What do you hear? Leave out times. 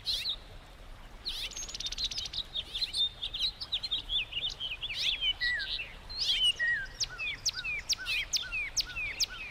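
Wild birds chirping and chattering, with many short, high calls overlapping.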